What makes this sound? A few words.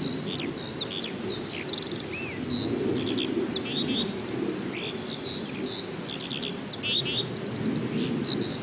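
birds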